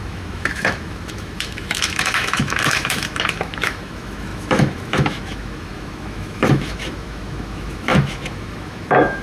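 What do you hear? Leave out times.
Chef's knife slicing sausage on a wooden cutting board.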